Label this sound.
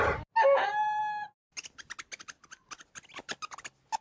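bird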